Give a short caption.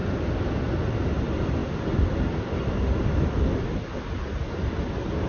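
Steady low rumble and hiss inside an R179 subway car standing at a station.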